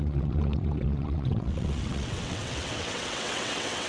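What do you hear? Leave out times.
A loud low rumble.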